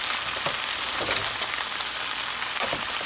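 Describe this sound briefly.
Butter and olive oil sizzling in a skillet on medium heat under a heaped panful of raw baby spinach, a steady frying hiss. A few light clicks as the leaves are pressed down.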